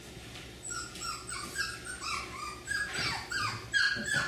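F1b cockapoo puppies yipping while they play: a quick run of short, high-pitched yips, each falling in pitch, starting about a second in and getting louder toward the end.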